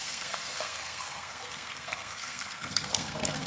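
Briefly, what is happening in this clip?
American Standard Washbrook urinal flushing.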